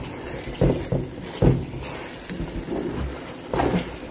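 A spoon stirring beans cooking in a tomato-paste sauce in an aluminium pot. There is a steady wet sizzle, with three louder stirring strokes through the sauce.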